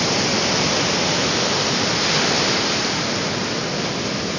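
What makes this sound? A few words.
ocean surf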